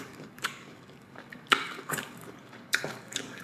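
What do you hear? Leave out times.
Close-miked chewing of beef kielbasa sausage.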